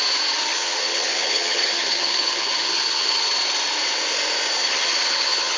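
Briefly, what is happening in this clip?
Atlas 40-volt cordless electric hedge trimmer running steadily while cutting a shrub, its motor and reciprocating blades giving a constant high whine.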